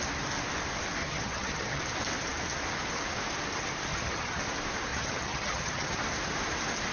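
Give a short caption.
Steady rain falling, with a few scattered drip ticks.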